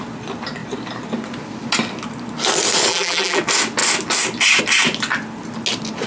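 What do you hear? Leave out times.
Close-miked eating of boiled crawfish.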